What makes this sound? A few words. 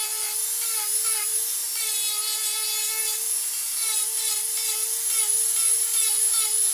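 rotary tool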